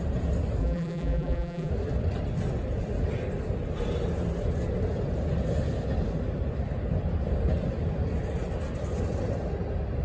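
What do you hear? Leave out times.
Freight train cars rolling past on the adjacent track: a steady rumble.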